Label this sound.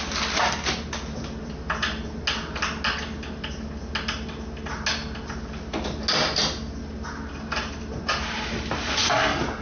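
packaging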